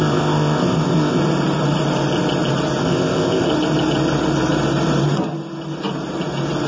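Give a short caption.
Case 580ST backhoe loader's diesel engine idling steadily.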